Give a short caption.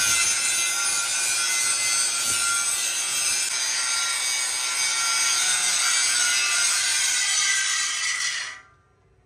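Handheld angle grinder's abrasive disc grinding the edge of a steel tractor wheel rim.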